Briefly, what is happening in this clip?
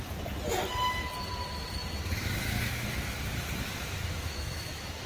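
Busy street ambience: steady traffic noise from cars on the road alongside, with a few short horn-like tones and a couple of brief knocks.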